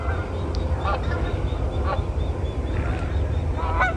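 Distant Canada geese honking: a few scattered faint calls, with a short cluster about four seconds in, over a low steady rumble.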